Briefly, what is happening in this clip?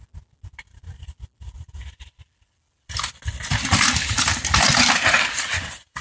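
Child's 24-inch-wheel mountain bike coming down a rocky trail.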